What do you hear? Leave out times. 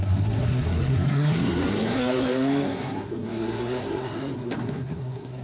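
Demolition derby car engines running.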